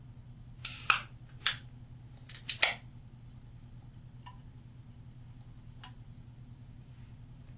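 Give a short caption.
An aluminium drink can's pull tab being opened.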